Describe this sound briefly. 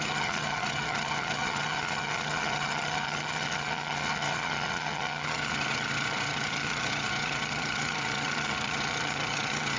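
Small single-cylinder 6.5 PS OHV petrol engine of a log splitter running steadily.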